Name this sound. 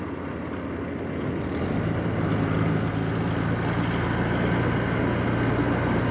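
truck engine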